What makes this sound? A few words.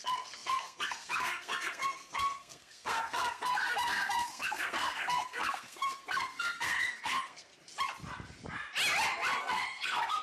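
dogs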